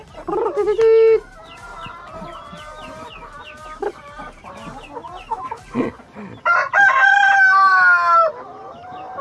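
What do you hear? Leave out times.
Chickens clucking.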